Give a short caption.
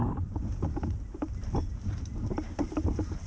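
Wind rumbling over the microphone, with the splashing and dripping of a double-bladed kayak paddle dipping into the water stroke after stroke.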